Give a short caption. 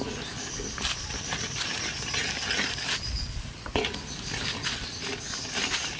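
Wooden spatula stirring a thick tomato and egg sauce in a large metal wok, with occasional knocks and scrapes against the pan over a steady high hiss.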